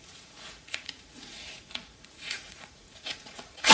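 Plastic bag and tape crinkling and rustling as hands pick at the wrapping around a wrist, with scattered small clicks; near the end a sudden loud rip as the wrapping is torn away.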